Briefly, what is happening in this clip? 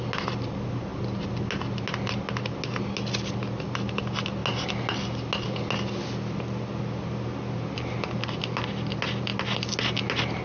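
Fingers and thumb rubbing clear vinyl stencil film down onto a plastic disc golf disc to press out air bubbles.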